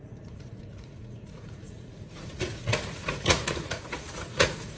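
Paper bag rustling and crinkling in irregular bursts, starting a couple of seconds in, as it is shaken to loosen dried lavender flower petals.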